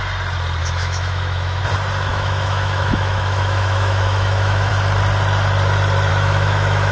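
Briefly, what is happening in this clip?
John Deere 5103 tractor's three-cylinder diesel engine running steadily under load while pulling a rotavator through a field, getting gradually louder as the tractor comes closer.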